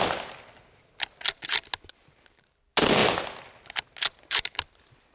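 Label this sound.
rifle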